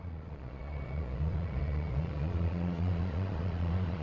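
Steady low rumble with a hiss over it, the background noise of a cruise ship cabin: the ship's machinery and air-conditioning ventilation. It swells slightly after the first second or so.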